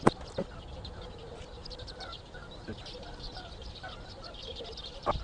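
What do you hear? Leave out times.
Many small birds chirping continuously in a dawn chorus, with a few sharp clicks.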